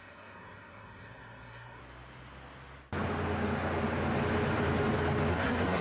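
Approaching diesel locomotive: a faint low engine hum that jumps abruptly much louder about three seconds in, then a steady low-pitched engine drone growing louder as it nears.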